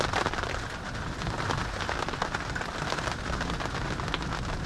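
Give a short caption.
Heavy night rain falling steadily, a dense patter of many separate drop hits.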